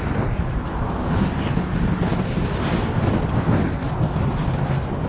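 Wind buffeting the microphone while riding a Xiaomi Mijia Pro electric scooter along an asphalt path, with a steady low rumble from the tyres on the road surface.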